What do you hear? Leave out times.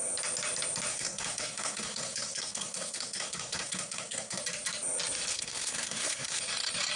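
Wood lathe spinning a large wooden disc while a hand-held turning tool cuts into it, a dense, rapid, uneven scraping chatter of the tool on the wood.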